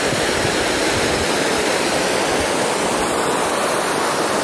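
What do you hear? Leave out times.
Steady rushing of a shallow, rocky mountain river running over small rapids.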